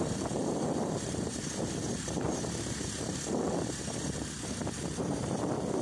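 Steady, rumbling noise of vehicles on the move, from the motorcycles riding ahead, mixed with wind buffeting the microphone.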